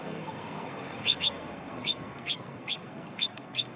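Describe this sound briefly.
Small finches chirping in quick runs of short, sharp high notes.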